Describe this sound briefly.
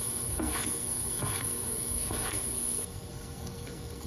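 Kitchen knife chopping fish cake on a wooden cutting board: a handful of uneven knocks, roughly in pairs.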